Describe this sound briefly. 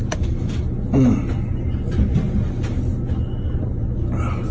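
Steady low hum of room background.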